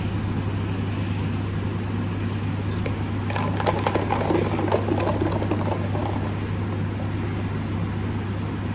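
Steady low hum of indoor room noise. About three and a half seconds in comes a short stretch of small knocks and handling noise as an insulated tumbler is picked up to drink from.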